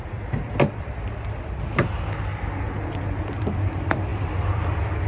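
Utility knife slicing a rubber ATV handlebar grip as the grip is worked off the bar: three sharp clicks a second or two apart amid rubbing and scraping, over a steady low hum.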